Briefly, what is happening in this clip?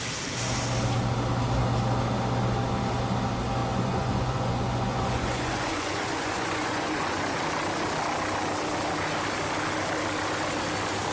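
MQ-8 Fire Scout unmanned helicopter's turboshaft engine and rotors running.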